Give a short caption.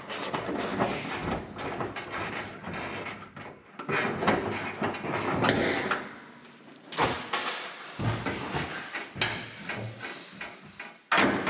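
Workshop clatter: a run of knocks, rattles and several sharp bangs as car body parts are handled and worked loose.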